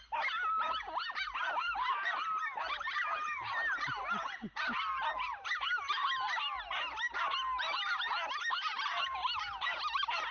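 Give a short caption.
Several dogs barking and yapping at a tegu lizard, high-pitched and overlapping, with hardly a pause.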